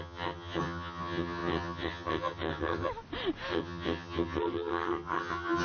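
A woman laughing breathlessly in quick gasping ha-ha's, about three or four a second, ending in a longer wavering laugh near the end.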